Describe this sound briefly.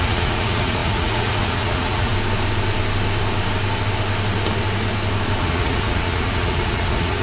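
Steady low mechanical hum with an even hiss over it, unchanging throughout, from a kitchen range-hood extractor fan running above a pan of minced beef and tomato sauce cooking on the stove.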